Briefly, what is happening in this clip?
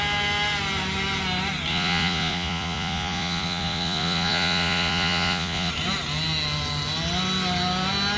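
Husqvarna 592XP two-stroke chainsaw cutting into a big oak trunk at high revs, its pitch sagging and recovering again and again as the chain bites.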